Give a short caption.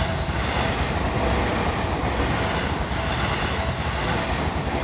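Seibu Ikebukuro Line electric commuter train passing through a level crossing.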